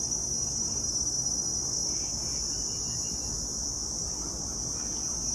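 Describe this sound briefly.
A steady, high-pitched insect chorus, droning without a break.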